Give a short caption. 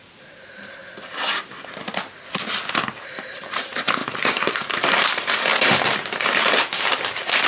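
A parcel mailer envelope being cut open with scissors and torn apart by hand: dense crinkling and tearing of the packaging.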